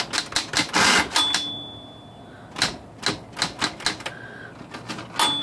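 Smith-Corona Galaxie Twelve manual typewriter mechanism clacking: a fast run of escapement and carriage clicks with a dense rattle just after half a second in, the carriage bell dinging about a second in and again near the end, and a few single clicks between. The carriage is being worked to check a fault in which it won't latch and runs to one side.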